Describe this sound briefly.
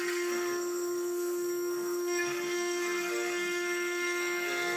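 A 6090 CNC router's spindle engraving MDF with a fine bit: a steady high whine under the rasp of the bit cutting.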